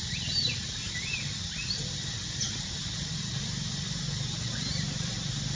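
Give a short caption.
Forest ambience.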